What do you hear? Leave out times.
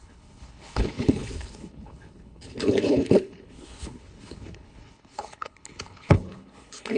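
Phone being handled.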